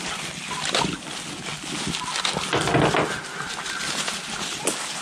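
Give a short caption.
Beagles baying while running a rabbit.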